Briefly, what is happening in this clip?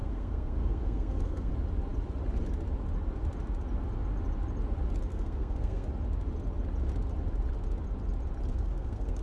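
Steady road and engine rumble of a van being driven, heard from inside the cabin.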